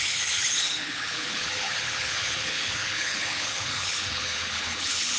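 Steel plate being cut or ground by hand-held metalworking equipment: a loud, steady rushing hiss with a faint steady hum under it.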